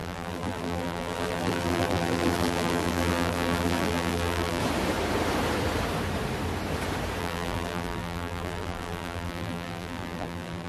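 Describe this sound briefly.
Strong wind rushing through casuarina trees at the shore, with a low rumble of wind on the microphone.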